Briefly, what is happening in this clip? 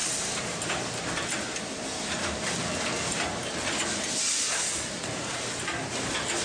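Kenwei vertical bagging machine running through its packing cycle.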